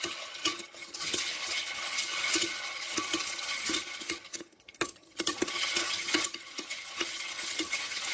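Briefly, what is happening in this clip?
Seeds being dry-roasted in a clay pot over a wood fire, stirred constantly with a bundle of bamboo strips: a steady scraping, rattling hiss full of sharp little clicks.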